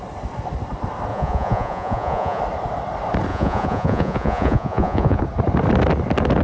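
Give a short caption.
N700S Shinkansen train running past: steady rolling noise of wheels on rail.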